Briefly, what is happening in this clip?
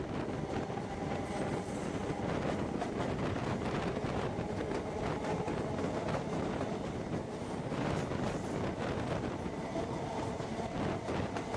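A class 43 HST (InterCity 125) train running at speed, heard from an open coach window: a steady rush of wheels on the rails and moving air, broken by irregular clicks from the track.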